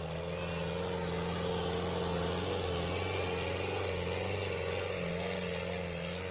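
HMT 5911 tractor's diesel engine running hard and steady, pulling a harrow under heavy load.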